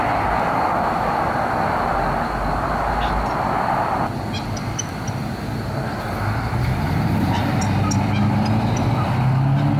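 A motor vehicle's engine hum that comes in about halfway through and grows louder near the end. Before it, a steady hiss cuts off suddenly, and faint short high chirps are scattered throughout.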